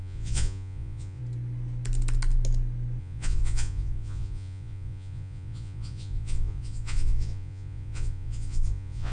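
Computer keyboard typing: irregular keystrokes, some in quick clusters, as a six-digit trading password is entered. A steady low hum runs underneath.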